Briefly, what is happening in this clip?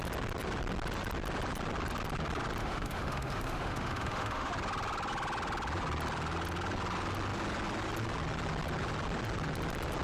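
Motorcycle engine running steadily while riding through traffic, with wind rushing over the microphone.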